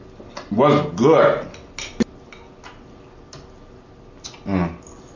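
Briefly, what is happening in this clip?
Close-up mouth sounds of a person eating spicy instant noodles: slurping them off a fork and chewing, with many short wet smacks and clicks.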